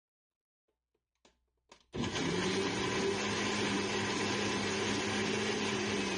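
Wilfa countertop blender switched on about one and a half seconds in, after a couple of faint clicks. Its motor then runs loud and steady at an even pitch, blending snow and fruit chunks into juice.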